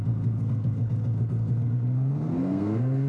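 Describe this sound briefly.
Snowmobile engine running under way.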